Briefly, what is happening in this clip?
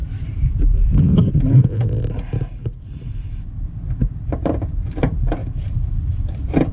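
Small irregular metallic clicks and taps of pliers working the thin horseshoe retaining clip off a front brake hose fitting, over a steady low rumble.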